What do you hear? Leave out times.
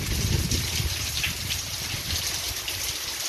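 Heavy rain falling steadily on foliage and ground, a dense hiss full of small drop patters.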